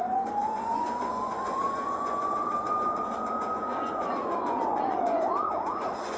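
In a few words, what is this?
police siren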